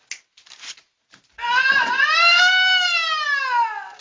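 A long, high-pitched wailing cry that rises and then falls in pitch, lasting about two and a half seconds, starting about one and a half seconds in after a near-silent pause.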